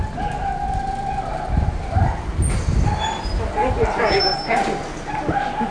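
Dogs whimpering and whining in thin, wavering tones, over low rumbling handling noise.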